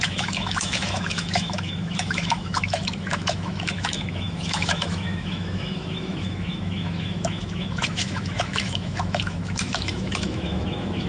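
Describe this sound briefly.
Puppy lapping water from a pot, a string of small, irregular wet clicks and splashes over a low steady hum.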